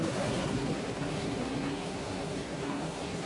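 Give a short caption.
Sea surf washing in and breaking against boulders at the shoreline: a steady rush of water that swells and eases as the waves come in.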